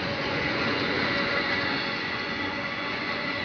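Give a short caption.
Container freight train's wagons rolling past at close range: a steady, even rumble of steel wheels on rail with a faint steady whine over it.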